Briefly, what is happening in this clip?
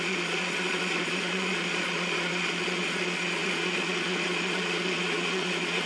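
NutriBullet personal blender running steadily with an even hum, blending ice, banana and almond milk into a smooth frozen shake.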